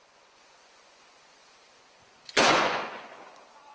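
Two fast-draw single-action revolvers fired almost at the same instant, heard as one sharp report about two and a half seconds in that fades over about a second.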